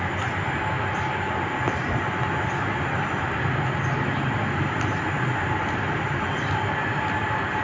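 Steady outdoor background hiss with a few faint, scattered clicks.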